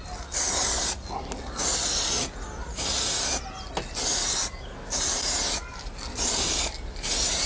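Aerosol spray-paint can spraying satin black in a run of about seven short, faint hisses with brief pauses between them, the last one longer.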